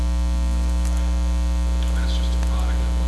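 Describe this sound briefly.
Steady electrical mains hum with a ladder of overtones, the loudest sound throughout.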